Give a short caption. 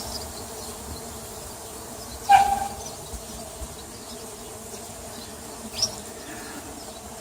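Bees buzzing around a fruit tree in full blossom.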